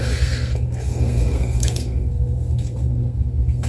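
Soft wet mouth sounds of someone licking and sucking a hard-candy lollipop, with a few small clicks, over a steady low hum.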